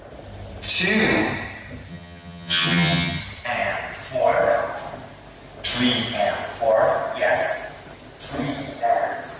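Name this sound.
man's voice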